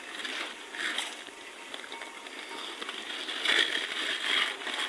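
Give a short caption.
Dry crinkling and rustling from hands handling things close by.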